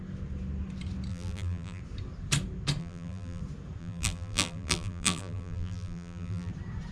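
Sharp metallic clicks and taps, about seven in an irregular series, as hand tools work on a motorcycle's aluminium side stand and its mounting bracket.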